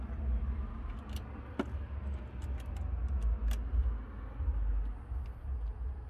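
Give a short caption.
Steel sockets clinking and clicking in a plastic socket-set case as a socket is picked out and fitted onto a hand-held power tool.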